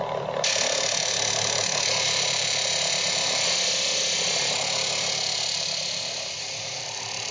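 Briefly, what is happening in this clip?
Disc sander driven by an old electric fan motor, running with a steady hum.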